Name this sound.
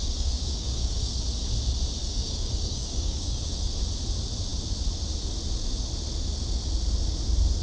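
insects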